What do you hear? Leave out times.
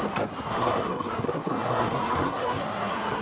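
Jet airliners landing and on short final, their engines making a steady noise.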